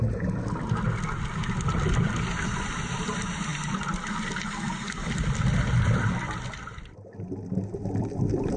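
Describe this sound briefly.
A scuba diver's exhaled air bubbles through the regulator and rushes past the underwater camera in a long, steady stream.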